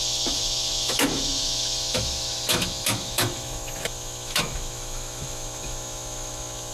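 About half a dozen sharp clicks as the breakers and disconnect switches of an off-grid solar power system are switched off to shut it down, over a steady electrical hum with many overtones.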